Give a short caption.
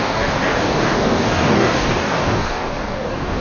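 Surf breaking on a beach: a steady wash of waves with wind, with faint short calls now and then in the background.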